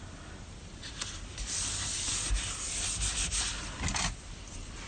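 Hands rubbing and pressing a freshly glued paper layer flat onto cardstock: quiet for the first second and a half, then a dry scraping hiss of palm on paper for about two seconds, and a short knock about four seconds in.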